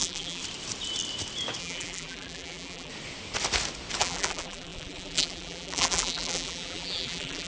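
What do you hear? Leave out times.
Gray squirrel rustling and scratching through dry fallen leaves in short, irregular bursts, with faint bird chirps in the background.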